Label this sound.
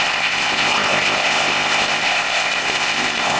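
firecrackers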